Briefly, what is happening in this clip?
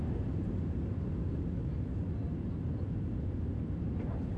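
Cabin noise of an Airbus A319 on its takeoff roll and liftoff: a steady, loud rumble of the engines at takeoff power.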